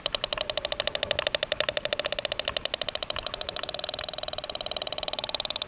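Sperm whale clicks heard underwater: a fast, even train of loud, sharp clicks, likely echolocation as the whale adjusts its bearing.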